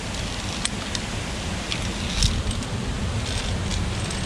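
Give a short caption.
Wind rumbling on the microphone, with scattered light metallic clinks of climbing gear (carabiners and harness hardware on the via ferrata's steel cable).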